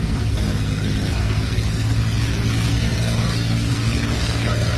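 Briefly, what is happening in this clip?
A WWII fighter's liquid-cooled V-12 piston engine and propeller running loud and steady at a constant pitch.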